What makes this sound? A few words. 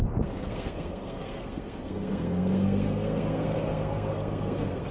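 car engine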